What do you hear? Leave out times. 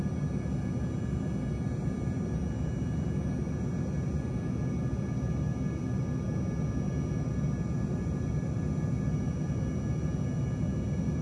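Embraer E135's Rolls-Royce AE 3007 turbofan running during the climb, heard from inside the cabin beside the rear-mounted engine.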